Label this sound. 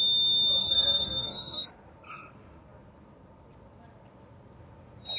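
heart monitor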